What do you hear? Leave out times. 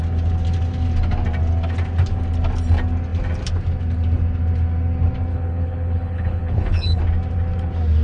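Komatsu 931.1 forest harvester running under load, its diesel engine humming steadily under a constant whine, while the harvester head works big spruce trees. There are a few sharp knocks and some short high chirps.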